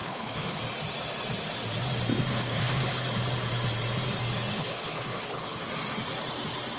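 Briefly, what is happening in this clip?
Nissan SR20 2.0-litre four-cylinder petrol engine idling steadily, under a loud, even hiss.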